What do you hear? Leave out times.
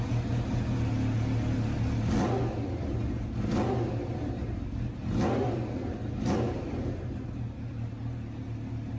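Kawasaki Ninja H2's supercharged inline-four engine idling.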